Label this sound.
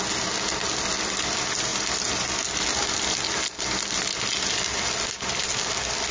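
frying vegetables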